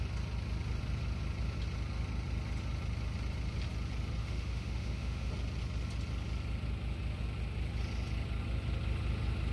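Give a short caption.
Threshing machine running steadily while moong plants are fed into it: a dense, even machine noise over the fast low beat of the engine driving it.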